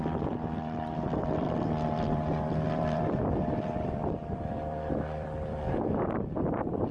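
1997 Cessna 172R Skyhawk's four-cylinder Lycoming engine and propeller droning steadily at climb power just after takeoff. About five and a half seconds in, wind gusts buffet the microphone.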